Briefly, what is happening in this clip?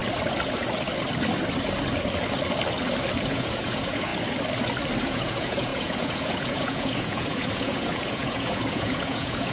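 Mountain valley stream flowing steadily, with a clear, bubbling babble like marbles rolling.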